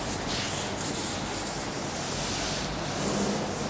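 Blackboard duster rubbing over a chalkboard in repeated back-and-forth strokes as it wipes off chalk writing: a steady scraping hiss that swells with each stroke.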